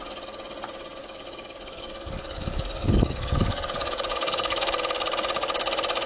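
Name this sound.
fridge alarm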